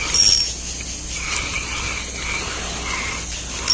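Insects chirping and trilling in the riverside forest, a steady high buzz with scattered chirps. A brief rustle of cloth against the microphone about half a second in.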